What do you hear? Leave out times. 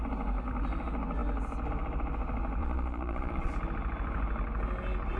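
Royal Enfield motorcycle engine running steadily at low speed, a rapid, even pulsing heard from the bike itself.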